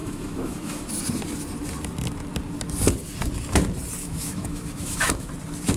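Camera handling noise: rubbing against the microphone with several sharp knocks, about three seconds in and again near the end, over a low steady hum.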